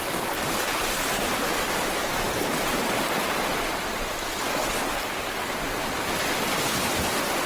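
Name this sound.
ocean waves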